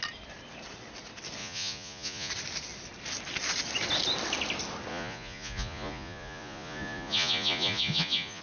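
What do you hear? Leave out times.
A common nightingale singing short phrases of fast repeated notes, several times. Over it, soil crumbling and rustling in gloved hands, in repeated hissy bursts that are the loudest thing heard.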